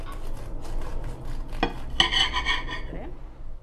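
Kitchen knife sawing through the crisp, deep-fried batter crust of a sandwich, a run of crunching clicks. About two seconds in there is a brief, harsher scrape as the steel blade rubs against the ceramic plate.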